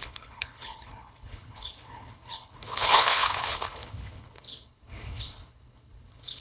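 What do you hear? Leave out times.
Small white decorative pebbles being picked from a small plastic pot and set around a succulent on the soil of a terracotta pot: irregular small clicks and rustles of stone on stone, plastic and soil.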